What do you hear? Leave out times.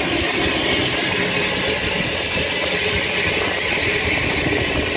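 Electric 36-volt 1970s Club Car golf cart driving along a paved street, its motor, drivetrain and tyres running.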